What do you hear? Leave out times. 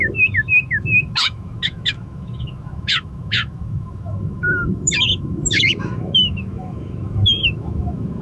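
Oriental magpie-robin (kacer) singing in the rapid, erratic 'konslet' style: short bursts of sharp chirps, quick whistled notes and trills, in irregular phrases with brief pauses between.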